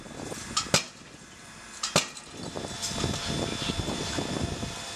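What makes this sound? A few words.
hammering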